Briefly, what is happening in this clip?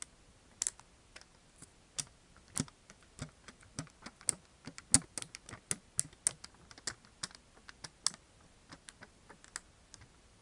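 Metallic seal strip from a Sakuma Drops candy tin crinkling as fingers bend and rub it.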